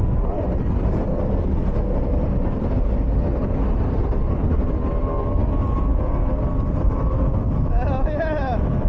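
Powerboat outboard engines running at high speed with the rush of wind and water, a steady, dense roar whose engine pitch rises slightly midway. A voice calls out near the end.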